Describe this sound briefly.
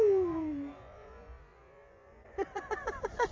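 A man's long vocal 'whoo' holler: the pitch rises, holds.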